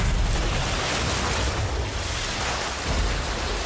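A steady rushing noise over a deep rumble, loudest right at the start and then settling to an even level.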